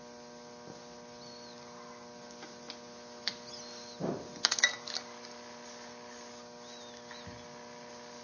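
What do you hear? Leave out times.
Steady electrical hum with a ladder of overtones, broken by scattered sharp clicks and taps of metal rifle parts and hand tools handled on a workbench as the action is fitted into a wooden stock.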